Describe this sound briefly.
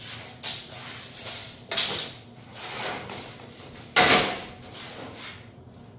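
Steel flat bar, a tape measure and a metal speed square handled on a steel work table while measuring and marking the bar for a cut: a run of short scrapes and clanks.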